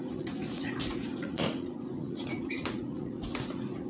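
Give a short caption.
A duckling's bill pecking and tapping at a wooden tabletop and scraps of paper: irregular light clicks and taps.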